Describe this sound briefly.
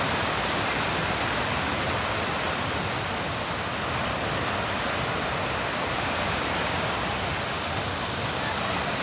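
Small waves breaking and washing up a sandy beach: a steady surf hiss that swells and ebbs.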